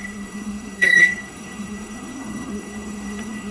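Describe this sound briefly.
Microwave oven keypad beeping as buttons are pressed to set the power level and cooking time: five short, high beeps, the last two close together, over a low steady hum.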